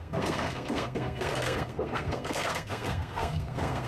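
Rustling and knocking of someone rummaging through boxes: a string of irregular short scrapes and clatters.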